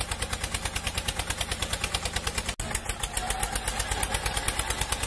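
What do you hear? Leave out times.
A vehicle engine idling with a rapid, even putter.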